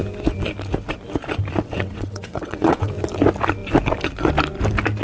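Close-miked ASMR chewing: a mouthful of food worked with the mouth closed, giving many quick irregular mouth clicks.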